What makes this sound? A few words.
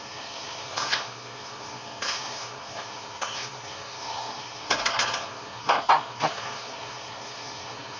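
frying pan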